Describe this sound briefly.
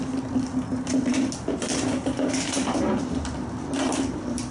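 A month-old German Shepherd puppy scrabbling about on a tiled floor: irregular clicks and light clattering knocks from its claws and from small plastic and metal things being bumped.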